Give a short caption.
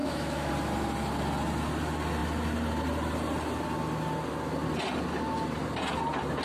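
Wheeled excavator's diesel engine running steadily, with a thin whine that comes and goes.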